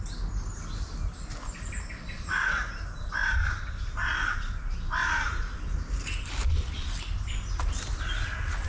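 A crow cawing four times in quick succession, harsh calls about a second apart, with fainter bird calls later on. A steady low rumble runs underneath, broken by two brief dull thumps.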